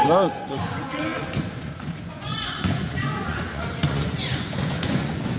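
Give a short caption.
Basketball game in a gym: a ball bouncing on the hardwood floor, with many short knocks amid players' and spectators' voices and calls, echoing in the large hall.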